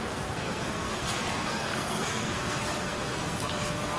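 Steady low rumble of background noise with a few faint clicks.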